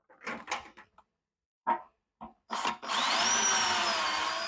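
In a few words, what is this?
cordless drill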